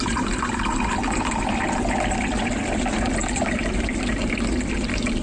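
Thin stream of water pouring steadily from an Aquaguard RO water purifier's spout into a steel pot holding eggs, filling it.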